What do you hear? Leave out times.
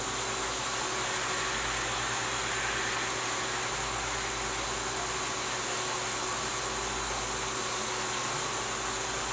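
Steady machine hum with an even hiss.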